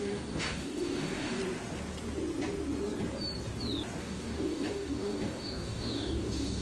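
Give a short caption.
Birds calling over a low, continuous rumble.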